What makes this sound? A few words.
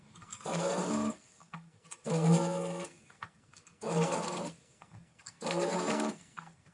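desoldering gun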